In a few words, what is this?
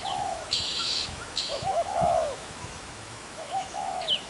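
dove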